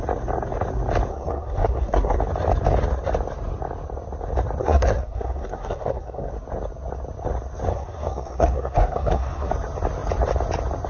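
Car driving on city streets, heard from inside the cabin: a steady low road and engine rumble with scattered small knocks and rattles.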